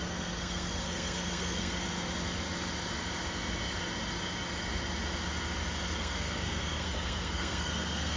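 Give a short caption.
Steady low mechanical hum over a constant outdoor noise.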